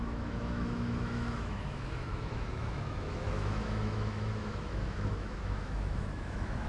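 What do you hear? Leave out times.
City street traffic.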